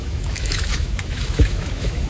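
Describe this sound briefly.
Hands scooping and splashing in a shallow puddle among leaves and grass.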